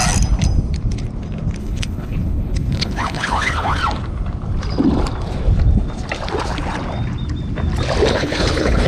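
Hooked carp splashing at the water's surface as it is played to the bank and netted, in a few bursts.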